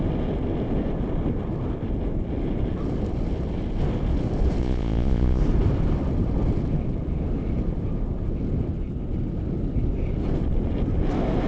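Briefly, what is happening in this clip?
Wind buffeting the microphone of a camera on a paraglider in flight: a steady, loud low rumble with no let-up.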